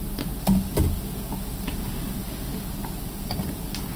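A few light clicks of a computer keyboard and mouse, three of them within the first second and a couple of fainter ones later, over a quiet room.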